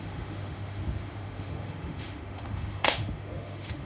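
Plastic audio cassettes being handled, with one sharp click about three seconds in, over a steady low hum.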